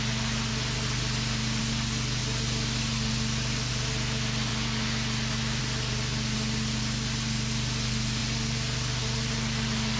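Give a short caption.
Pressure washer running steadily: a low, even machine hum under the hiss of the high-pressure water jet blasting grime off a concrete patio.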